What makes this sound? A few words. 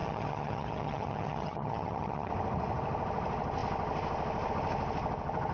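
boat engine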